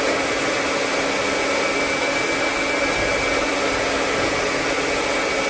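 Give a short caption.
Steady mechanical drone of running machinery.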